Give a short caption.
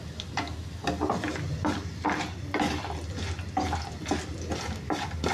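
A wooden spatula stirring and scraping cashews around a small pan of hot ghee with cumin and pepper, in repeated short strokes, over a faint sizzle of frying.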